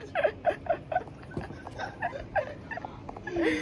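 A woman and a man laughing, in short repeated bursts.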